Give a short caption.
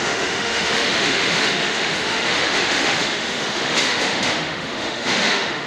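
New York City subway train running past the platform.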